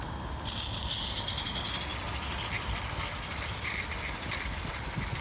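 Accucraft Dolgoch live-steam model locomotive: a steady steam hiss with fast, even exhaust beats starts about half a second in and keeps going. Wind rumbles on the microphone.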